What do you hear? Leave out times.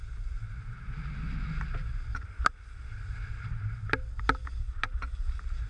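Wind rumbling on a pole-mounted action camera's microphone while skiing downhill, with the hiss of skis sliding over snow.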